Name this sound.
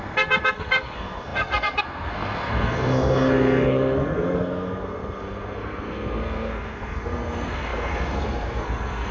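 car horn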